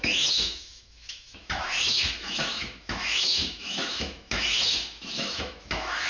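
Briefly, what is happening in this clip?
Hand plane cutting a chamfer along the edge of a wooden vise jaw.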